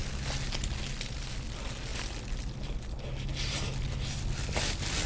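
Plastic crinkling and rustling with biting and chewing close to the microphone, as a slice of gorgonzola pizza is held in a plastic glove and eaten.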